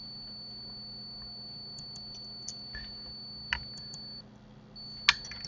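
Scattered clicks of a computer keyboard and mouse: about ten short key and button presses at uneven intervals, the loudest a little before the end, over a steady faint hum and a high thin whine.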